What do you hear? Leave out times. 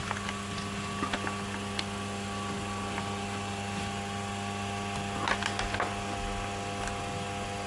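Steady mains hum from a Rock-Ola Rhapsody 160 jukebox's valve amplifier, switched on with no record playing.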